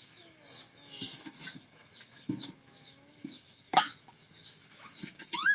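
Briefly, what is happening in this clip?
Chickens: a steady run of small, high, falling peeps.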